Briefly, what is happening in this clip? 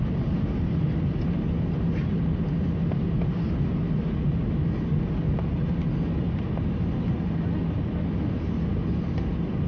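Airbus A319 airliner's cabin noise as it rolls off the runway after landing: a steady low rumble with an even engine hum, heard from inside the cabin.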